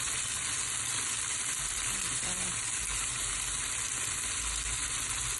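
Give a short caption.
Pork pieces and beef slices sizzling steadily in a hot frying pan, with a few light clicks as metal tongs turn the meat against the pan.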